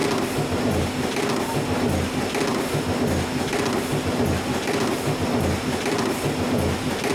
This is the sound of an old printing press at Williams Press Ltd., Berkshire. It is an old type of Litho press with large clunky metal parts, and dates from somewhere between early - mid twentieth century.